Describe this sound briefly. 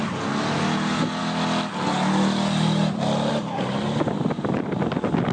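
Pickup truck's prerunner engine revving hard, its pitch rising and falling, as the truck comes out of a burnout on a welded differential and drives close past and away.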